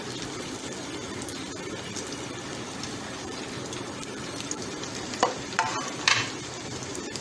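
Potato bites deep-frying in hot oil in a karahi: a steady sizzle, with a few sharper crackles a little past halfway.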